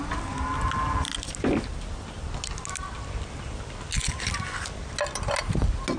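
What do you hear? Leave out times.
An egg is tapped and cracked against a glass mixing bowl and broken into flour: a scatter of sharp clicks and taps of shell on glass.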